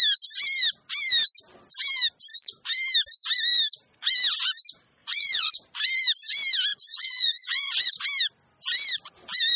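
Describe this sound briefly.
Olive-backed sunbirds (sogon) chirping and twittering in rapid, high-pitched phrases with short breaks, a busy, noisy bird-lure call recording.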